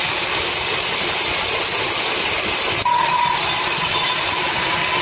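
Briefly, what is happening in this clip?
Industrial horizontal band sawmill running, its band blade cutting a squared red log: a steady machine hiss and hum with a whining tone.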